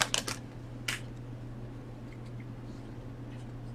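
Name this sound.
wrapping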